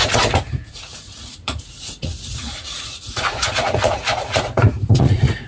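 A hand utensil stirring and mashing softened butter and powdered sugar in a mixing bowl to cream them: irregular scraping and rubbing with a few light knocks, louder in the last couple of seconds.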